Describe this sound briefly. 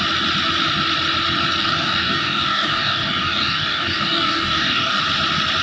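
Fiat 640 tractor's diesel engine running steadily under load as it drives a threshing machine, mixed with the thresher's steady whirring drone.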